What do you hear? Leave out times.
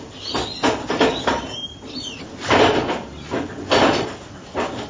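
Irregular clunks and knocks from a 1991 Suzuki Vitara's drivetrain as its raised rear wheel is heaved round by hand in gear, turning the engine over.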